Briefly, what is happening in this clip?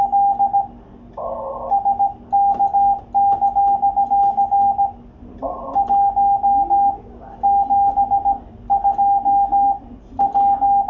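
Morse code (CW) from an amateur radio transceiver: a single steady beep keyed on and off in dots and dashes at a brisk pace.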